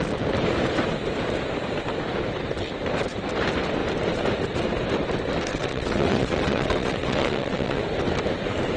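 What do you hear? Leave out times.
Wind rushing over the microphone while moving along the road: a steady rushing noise with a few small clicks scattered through it.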